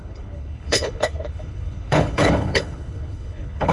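Brass kitchen utensils clinking and knocking together as they are handled and set down. There are a couple of light clinks about a second in, heavier knocks a second later, and a cluster of clatter near the end.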